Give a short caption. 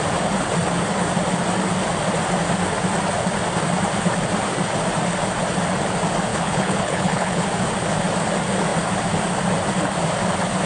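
Steady rush of river water pouring over a low ledge and flowing fast over a shallow bed, with no change.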